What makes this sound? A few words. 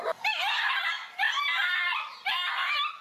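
dog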